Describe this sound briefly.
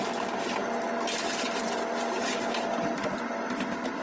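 Groceries being put away into a freezer: frequent small knocks, clicks and rustles of packages over a steady hum.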